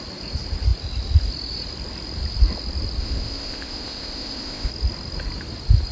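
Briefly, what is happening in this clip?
Steady high-pitched trill of crickets.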